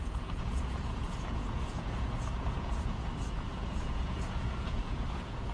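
Car rolling slowly along an unpaved dirt lane: a steady low rumble of tyres and engine, with faint ticks of grit now and then.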